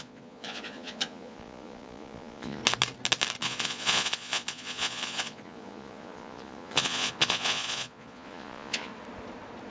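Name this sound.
MIG welder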